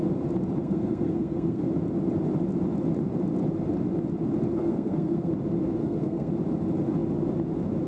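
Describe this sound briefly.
Steady cabin noise of a Boeing 737-800 in flight, heard inside the cabin: an even rush of engine and airflow.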